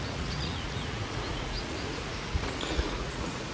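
Steady outdoor background noise with faint bird chirps, and a couple of soft handling bumps near the end.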